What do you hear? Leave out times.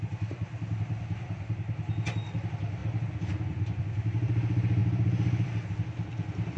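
A small engine running steadily at idle, with a low, fast, even pulsing throughout.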